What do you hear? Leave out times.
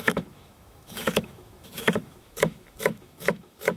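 A handmade steel kitchen knife chopping a red bell pepper on a wooden cutting board.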